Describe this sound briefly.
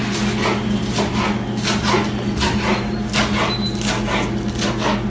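Kitchen food preparation: irregular light knocks and clicks of dishes and utensils being handled on a counter, over a steady low hum.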